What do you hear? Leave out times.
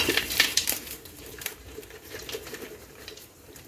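Caramel-coated popcorn tipped from a metal pot onto a round metal tray.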